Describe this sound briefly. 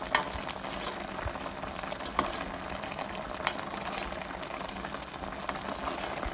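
Chicken adobo simmering in a stainless steel pan, the sauce bubbling with a steady hiss.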